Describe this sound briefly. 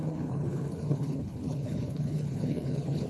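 Several racing lawn mowers' engines running hard together, their pitch rising and falling as they race around the track.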